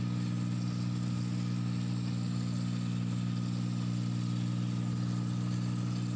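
8070 combine harvester running steadily as it cuts rice paddy: a loud, unbroken drone of engine and machinery with a deep steady hum.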